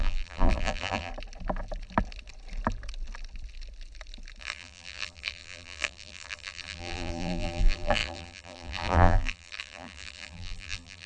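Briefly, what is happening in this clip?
Underwater sound from a submerged camera: muffled water movement and gurgling, with irregular clicks and knocks.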